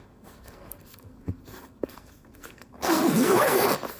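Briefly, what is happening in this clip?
Zipper of a headphone carrying case being unzipped.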